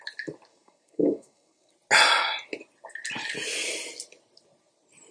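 Two swallowing gulps from a glass of iced juice, then two loud breathy exhales, the second longer.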